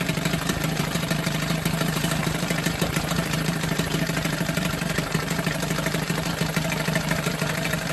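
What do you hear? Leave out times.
Johnson 9.9 hp two-stroke twin-cylinder outboard idling steadily in a test tub, its carburetor freshly rebuilt; a pretty quiet-running idle.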